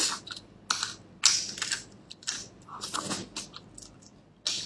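Close-miked chewing of saucy braised lamb ribs: irregular wet smacks and crackling clicks, a few each second.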